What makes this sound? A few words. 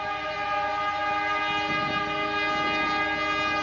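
train horn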